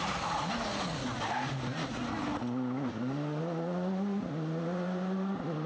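Škoda Fabia R5 rally car's turbocharged four-cylinder engine on a stage: a rush of tyre and engine noise through a bend, then the revs climb and drop back with three quick upshifts as the car accelerates away.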